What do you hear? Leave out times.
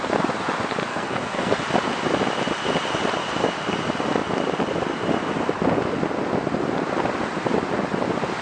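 Loud, steady rush of road and wind noise from a car driving through a road tunnel.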